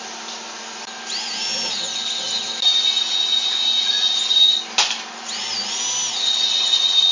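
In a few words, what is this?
electric drill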